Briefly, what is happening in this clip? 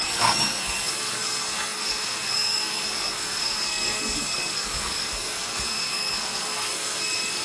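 Vacuum cleaner running with a steady whine, its metal wand held at a boxer dog.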